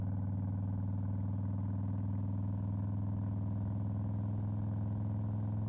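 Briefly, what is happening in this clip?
2001 Harley-Davidson Road King's Twin Cam 88 V-twin running steadily under way.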